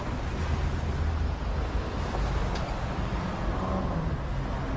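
City street traffic: cars and SUVs driving through an intersection, a steady mix of engine and tyre noise, with a deep engine rumble that fades about one and a half seconds in.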